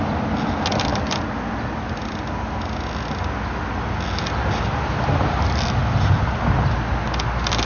Poznan, Umoltowo, Bronislawa road - elastic fence
a fence made of a thigh, plastic netting squeaking and creaking in the wind.